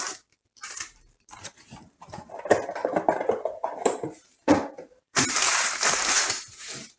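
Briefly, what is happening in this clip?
Foil-wrapped trading-card packs crinkling and rustling as they are pulled out of a cardboard hobby box and stacked, in three bursts of handling.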